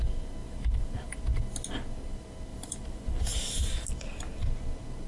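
Computer mouse buttons clicking irregularly, about one click or pair of clicks a second, as objects are selected and moved in a drawing program. A brief soft hiss comes about three seconds in.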